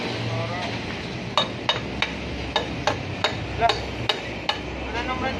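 Hammer blows ringing on metal, about ten sharp knocks in uneven succession, as a steel bar is driven against the block of a 1982 Mitsubishi L300 petrol engine. The work is freeing parts from an engine that seized after its oil pump stopped delivering oil.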